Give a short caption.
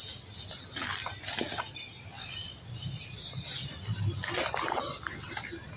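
Steady, high-pitched chorus of insects such as crickets or cicadas, with scattered footsteps and rustles in dry grass and leaf litter.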